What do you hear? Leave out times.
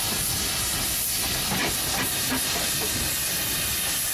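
Steam traction engine venting steam: a loud, steady hiss with no let-up.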